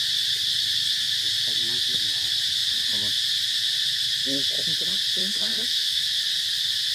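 Steady, high-pitched buzzing of an insect chorus, unbroken throughout. Faint distant voices rise under it from about a second in to past the middle.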